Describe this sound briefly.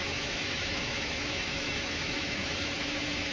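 Holztek CNC nesting router running with its cutting and extraction noise: a constant rushing sound with faint steady hums, unbroken throughout.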